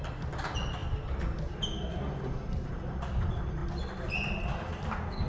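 Table tennis ball rally: irregular hard clicks of the ball off rubber-faced paddles and table tops, with short high pings, including play from neighbouring tables.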